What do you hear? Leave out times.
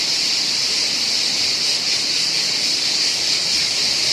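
Cicada buzzing.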